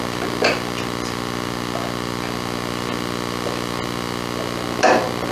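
Small wooden drawers knocking and rattling as a parrot tugs at them with its beak, a few sharp knocks with the loudest about five seconds in, over a steady electrical hum.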